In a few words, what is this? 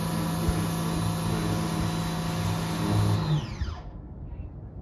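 electric motor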